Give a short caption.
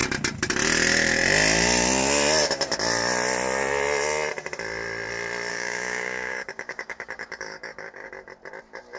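WSK 175 Kobuz two-stroke single-cylinder motorcycle revving and pulling away, the engine note rising in pitch with drops between gears.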